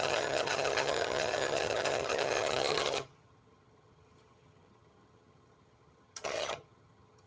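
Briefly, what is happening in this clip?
Silhouette Cameo 4 vinyl cutter cutting a design with a CB09 blade in an adapter.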